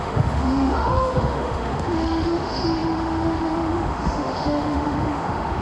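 A bird, most likely a dove, cooing in a few low, hollow notes. A rising call comes about half a second in, then held notes from about two seconds to near five seconds. Under it are the muffled thuds of a horse's hooves cantering on the sand arena.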